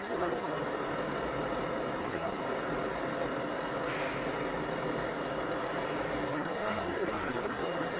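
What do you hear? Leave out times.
Brass pressurised liquid-fuel blowtorch burning at full flame, a loud steady rushing noise that does not change.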